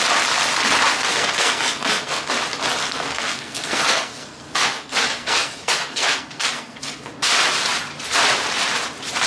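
Repeated rubbing and scraping strokes, about three a second in the middle, with two longer scrapes near the end.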